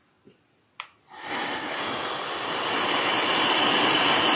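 A sharp click about a second in, then a steady breathy hiss, strongest in the treble, lasting about four seconds.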